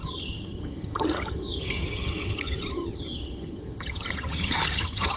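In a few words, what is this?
fishing reel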